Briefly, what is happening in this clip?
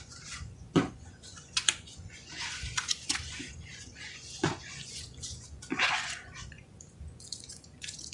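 Wet foam sponges soaked in creamy pine cleaner being pressed and squeezed by hand in a tub: irregular squishing and dripping of the sudsy liquid, with scattered sharp clicks.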